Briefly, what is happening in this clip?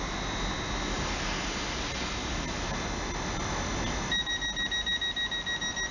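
Train running at a station platform with a steady high-pitched whine over engine noise.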